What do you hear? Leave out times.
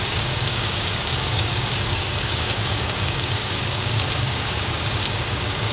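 Bacon and vegetables sizzling in a frying pan as yakisoba noodles are dropped in by hand: a steady frying hiss with a few sharp crackles and a low steady hum underneath.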